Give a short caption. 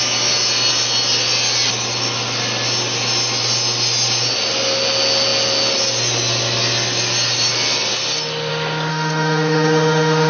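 Homemade jointer running and cutting rough hardwood boards pass after pass: a steady motor whine under the rasp of the wood on the cutter, with short lulls between passes.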